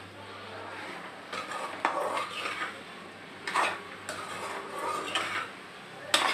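Perforated metal ladle stirring chopped okra in a metal pot, scraping along the pot's sides and bottom, with three sharper clanks against the pot about one and a half, three and a half and six seconds in.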